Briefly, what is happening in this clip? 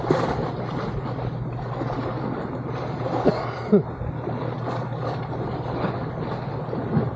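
Seaside water-and-wind ambience: water washing in the shallows with wind on the microphone and a steady low hum underneath.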